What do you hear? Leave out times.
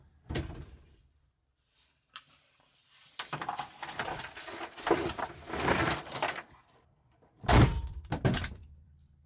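Objects being handled: a series of loud knocks and thuds, with longer stretches of rustling and clattering between them.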